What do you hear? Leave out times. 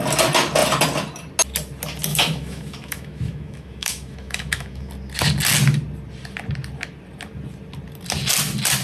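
Cordless impact driver run on the screws of a rotary hammer's gear housing.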